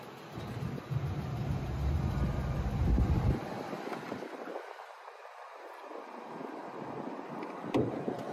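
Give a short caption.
Ford 6.8-litre Triton V10 of a 1999 F-350 Super Duty running at a steady idle, heard close to the open engine bay.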